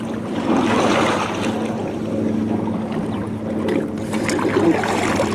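Double-bladed kayak paddle stroking through lake water, with water swishing and dripping off the blades, swelling with each stroke.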